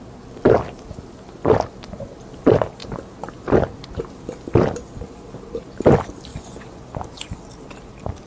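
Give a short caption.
A person gulping down a glass of soft drink in one go, close to a clip-on mic.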